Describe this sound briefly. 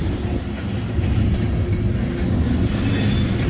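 Freight train of tank cars rolling past: a steady low rumble of wheels on the rails.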